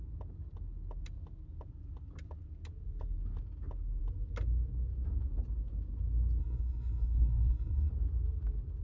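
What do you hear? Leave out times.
A car's engine and road rumble heard from inside the cabin as it drives slowly and pulls into a garage.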